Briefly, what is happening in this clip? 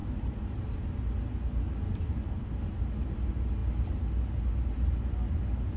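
Steady low rumble of an Amtrak Crescent passenger train running, heard from on board.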